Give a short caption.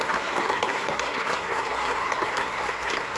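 Theatre audience applauding an actress's entrance, the clapping slowly dying away.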